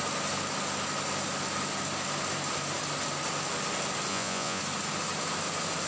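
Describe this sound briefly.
Ship's diesel engine running steadily in an enclosed engine room: a loud, unchanging low hum with a steady whine above it.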